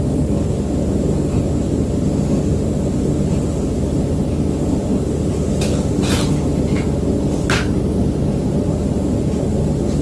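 A steady low hum, with a few light scrapes and clicks from a small spatula dipping into a plastic tub of chocolate ganache about two-thirds of the way through, the last one a single sharp click.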